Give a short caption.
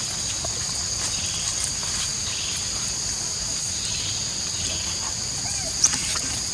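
Steady chorus of forest insects buzzing at two high pitches, over a low rumble, with a few faint short chirps.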